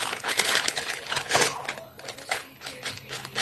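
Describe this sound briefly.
Clear plastic bag crinkling as slime is picked out of it by hand, in an irregular run of crinkles and small clicks.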